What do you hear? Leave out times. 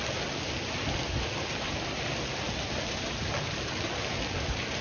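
Heavy thunderstorm rain pouring down in a steady hiss.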